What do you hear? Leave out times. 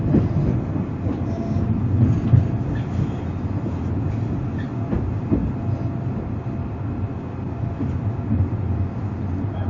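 Tobu 500 series Revaty electric train running, heard inside the passenger car: a steady low rumble of wheels on the track with a few short clicks over rail joints.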